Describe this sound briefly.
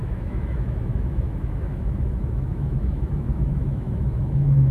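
Steady low rumble of idling and creeping traffic heard from inside a car's cabin.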